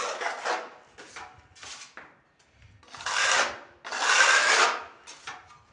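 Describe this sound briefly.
Steel trowel spreading wall putty over a new plastered wall: a series of scraping strokes, short ones first.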